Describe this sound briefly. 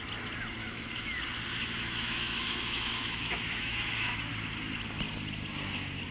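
Outdoor lakeside ambience: insects trill in a rapid, pulsing chorus, with scattered bird chirps and a few sharp clicks.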